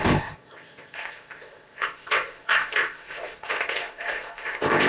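Plywood deck box being handled and set down: a string of sharp wooden knocks and clatters, with a louder thump at the start and another noisy bump near the end.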